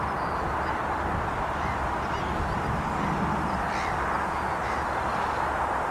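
CAT Challenger RG655D Rogator self-propelled crop sprayer running steadily as it drives across the field, an even, unchanging engine and machine noise heard from a distance.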